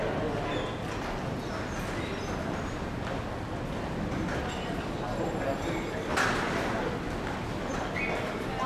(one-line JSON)
{"title": "Tube station, Bond Street, Londres, Royaume-Uni - Bond Street", "date": "2016-03-16 10:51:00", "description": "Inside the tube station, zoom H6", "latitude": "51.51", "longitude": "-0.15", "altitude": "32", "timezone": "Europe/London"}